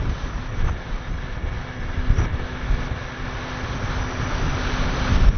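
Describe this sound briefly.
Wind buffeting the onboard camera's microphone of a ParkZone T-28 Trojan electric foam RC plane in flight, a continuous rushing and rumbling noise. Under it runs a faint steady hum from the electric motor and propeller that changes pitch a few times.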